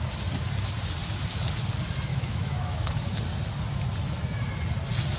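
Insects calling in high-pitched buzzing trains about a second long, repeating every few seconds, over a steady low rumble.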